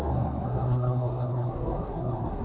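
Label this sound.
car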